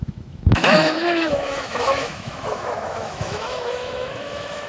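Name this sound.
RC boat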